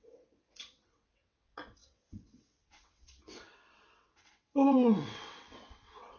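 A man's loud burp about four and a half seconds in, dropping in pitch as it trails off, brought up by gulps of fizzy 7 Up. Before it come a few soft clicks.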